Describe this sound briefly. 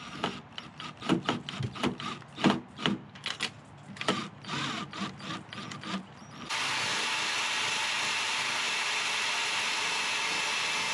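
Cordless drill driving screws into a wooden rabbit hutch to fit a metal door latch, in short irregular bursts with wooden knocks and clicks.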